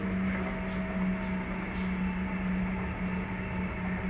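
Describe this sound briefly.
Sotetsu 8000 series electric train running at speed, heard from inside the car: a steady drone from the traction motors and running gear, with rail-joint clicks.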